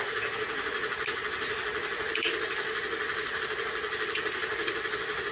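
Light, sharp metallic clicks of small parts on a brass rotary tattoo machine being fitted by hand: one about a second in, a quick double click about two seconds in, and one about four seconds in, over a faint steady hum.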